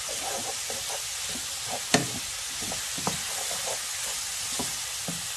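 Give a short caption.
Shredded cabbage, carrot and mushrooms sizzling steadily in a hot oiled pan as they are stir-fried, with a wooden spatula scraping and knocking against the pan now and then.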